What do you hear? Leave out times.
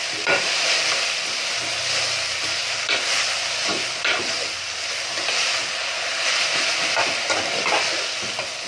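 Chopped kale sizzling as it fries in a steel pot, with a spoon stirring it and now and then clicking against the pot.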